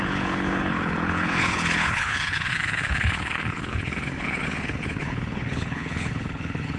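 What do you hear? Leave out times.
Dirt-track motorcycle engine heard up close from a camera on the bike, pulling away and running on the throttle.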